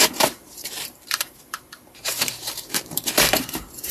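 Pocketknife blade scraping and sawing at plastic packing tape on a cardboard box, with rustling as the box is handled. The scrapes come short and irregular, and the loudest one is about three and a half seconds in.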